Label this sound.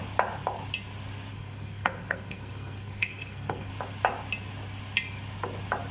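spatula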